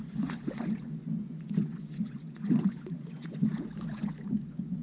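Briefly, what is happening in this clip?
Fishing kayak on the water: a steady, pulsing low rumble of wind and water against the hull, picked up by the boat-mounted camera, with scattered light clicks and knocks.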